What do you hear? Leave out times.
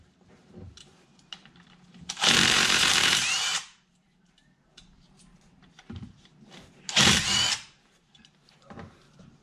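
Cordless drill or driver spinning bolts out of a racing transmission's side cover in four bursts, each with a rising motor whine.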